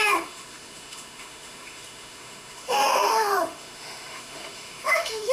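Two drawn-out vocal cries. The first is held on one pitch for about a second and drops away at its end; the second, about three seconds in, is shorter and falls in pitch.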